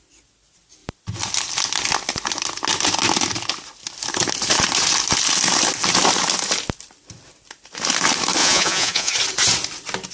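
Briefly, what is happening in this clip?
A padded plastic mailer being torn open in several long rips.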